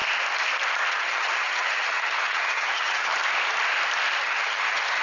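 Spectators applauding steadily, loud and even, as a table tennis rally ends.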